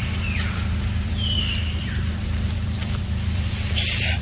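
Forest ambience over a steady low hum: a few short, high chirping calls that slide down in pitch, two of them in the first two seconds and a higher one soon after, and a brief hiss near the end.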